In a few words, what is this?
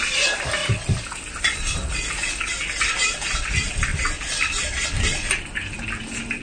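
wok spatula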